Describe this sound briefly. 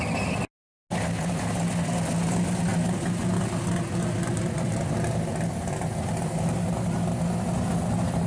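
Modified V8 muscle-car exhausts rumbling at idle and low speed as the cars roll by, a loud, continuous low drone.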